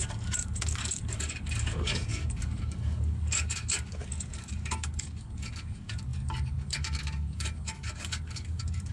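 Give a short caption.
Small metallic clinks and jingles of a steel hose clamp being handled and fitted around a car's exhaust tailpipe.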